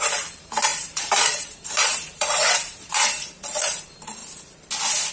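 Metal slotted spoon scraping and stirring whole spices and dried chillies as they dry-roast on a flat iron tawa: quick scraping strokes with the seeds rattling, about two a second. The strokes grow quieter for a moment about four seconds in.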